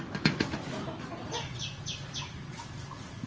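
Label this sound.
rooster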